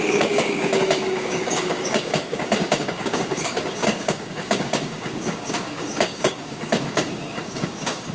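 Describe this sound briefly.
JR 211 series electric train rolling past, its wheels clacking sharply over the rail joints, often in quick pairs, over a steady rolling rumble.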